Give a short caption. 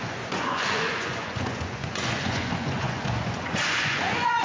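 Inline roller hockey in play: repeated thuds and clacks of sticks, puck and inline skates on the rink floor and boards, echoing in the sports hall.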